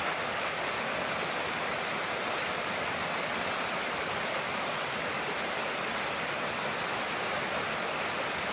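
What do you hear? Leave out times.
Waterfall: a steady, unbroken rush of falling and splashing water.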